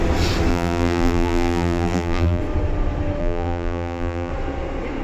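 Seibu 2000 series electric multiple unit running, heard from inside the car: a dense low rumble of wheels and running gear with faint steady tones. A few sharp clicks come in the first half, and the noise grows quieter through the second half.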